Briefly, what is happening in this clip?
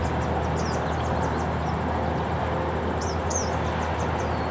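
Outdoor ambience: short, high chirps and trills repeat throughout, over the hum of a distant engine.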